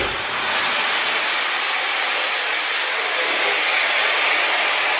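Helium gas hissing out of a disposable helium tank's nozzle into a balloon as it is filled: a steady hiss that cuts off suddenly near the end.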